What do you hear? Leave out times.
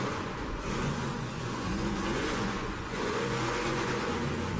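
Monster truck engine revving hard again and again.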